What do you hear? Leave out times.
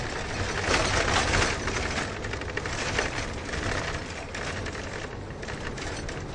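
Noise inside a moving car.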